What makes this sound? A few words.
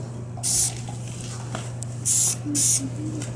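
spray paint can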